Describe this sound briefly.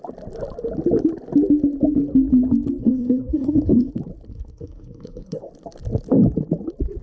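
Muffled water noise picked up by a camera held underwater, a steady low sloshing throughout.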